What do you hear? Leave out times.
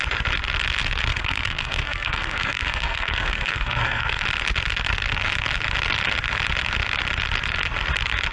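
Onboard sound of a racing kart at speed: its engine running, mixed with a dense rush of wind noise on the camera microphone, loud and steady with no breaks.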